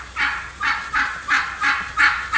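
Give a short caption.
Wild turkey hens yelping.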